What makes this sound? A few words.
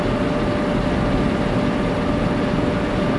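diesel locomotive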